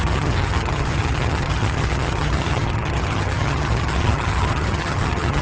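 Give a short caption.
Steady deep rumble under an even hiss, unchanging in level, from a sound-art piece made of continuous noise.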